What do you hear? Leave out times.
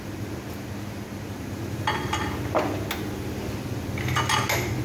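Irregular metallic clinks and scrapes of a hand wrench working the bolts on an electric motor's steel coupling flange.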